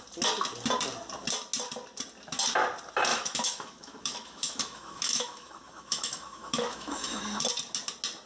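A wooden spoon stirring thick banana sweet in a metal pot, scraping and knocking against the pot's sides in irregular clatters.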